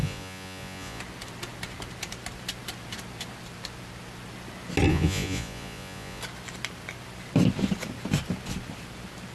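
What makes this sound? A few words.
bullet casing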